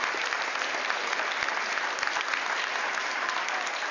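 Large crowd of children and parents applauding, a dense, steady clatter of many hands clapping.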